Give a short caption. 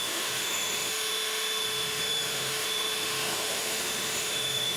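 Electric hand mixer running steadily with a high-pitched whine, its beaters whipping a still-liquid mix of sugar, canola oil and eggs in a glass bowl while it is creamed toward a butter-like consistency.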